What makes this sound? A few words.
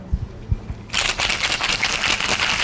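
cocktail shaker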